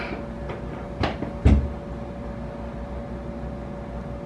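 A short hiss at the start, then two sharp clicks about half a second apart, the second with a dull thump, over a faint steady hum.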